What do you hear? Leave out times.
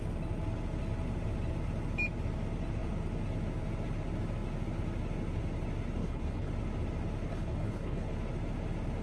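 Peterbilt 579's Cummins diesel engine being started: a short spell of starter cranking.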